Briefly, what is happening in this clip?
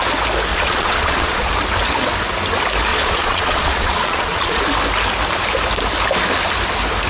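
Steady rush of flowing river water, with a low rumble underneath and a few faint clicks.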